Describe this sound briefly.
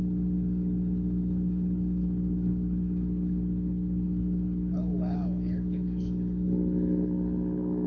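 Sony bookshelf speaker overdriven with a steady low tone: a loud, distorted buzz.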